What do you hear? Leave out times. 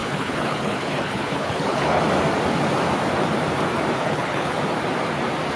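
Ocean surf.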